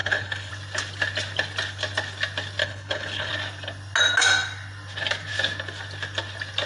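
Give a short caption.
Steel spoon stirring milk sharbat in a plastic jug, clinking and scraping irregularly against the sides as the sugar dissolves.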